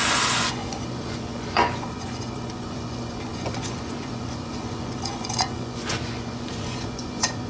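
A short hiss of aerosol QD electrical cleaner sprayed through its straw into the wheel speed sensor bore to clean it, lasting about a second at the start. A sharp click follows about one and a half seconds in, then a few light clicks and taps of hand work on the knuckle.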